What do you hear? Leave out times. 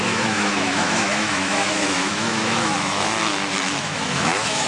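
MX2-class motocross bike engines revving up and down as they ride a muddy track, the pitch rising and falling with the throttle.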